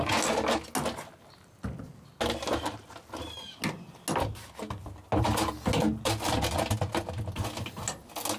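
Handling noise: knocks, clunks and scrapes as a plastic garbage can is shuffled into place and a small outboard motor's leg is tilted and lowered into it, in irregular separate bumps with short quiet gaps.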